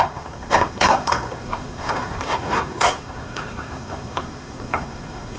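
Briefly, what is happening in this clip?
Irregular plastic clicks and taps from hands working the 2019 Hess toy tow truck as its hook boom at the back is raised.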